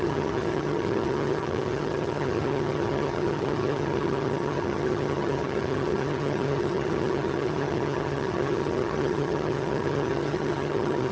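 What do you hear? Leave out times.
Cabin sound of a New Flyer C40LF transit bus sitting stopped, its natural-gas engine idling with a steady, even hum.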